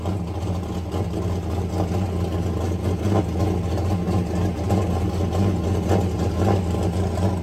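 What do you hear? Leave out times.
Late model race car's carbureted V8 engine idling steadily.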